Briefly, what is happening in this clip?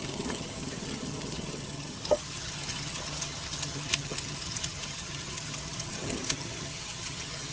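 Steady hiss of live steam from a steam engine plant, with faint crackling and a low hum underneath.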